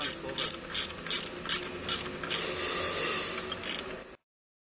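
Hand ratchet wrench working a bolt on an engine being dismantled: the pawl clicks in quick strokes, about three a second, running into faster continuous ratcheting a little past halfway, then the sound cuts off abruptly near the end.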